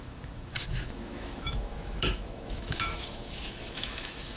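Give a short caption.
Small paring knife slicing and chopping dried jujubes and nuts on a wooden cutting board: irregular taps and knife strokes.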